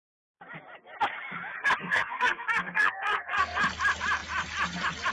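A man laughing hard in quick repeated bursts, a dubbed-in meme laugh, starting about half a second in.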